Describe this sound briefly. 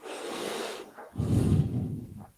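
A man breathing slowly in and out close to a microphone: a few soft, breathy swells of air.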